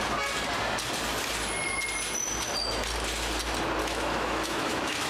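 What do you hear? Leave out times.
Street traffic: motor vehicles running past.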